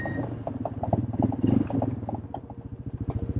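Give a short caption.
Small off-road vehicle engine being ridden hard on a trail, revving up in two short bursts.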